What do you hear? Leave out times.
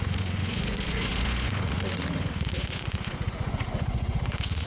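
A vehicle engine running with a steady, fast low throb.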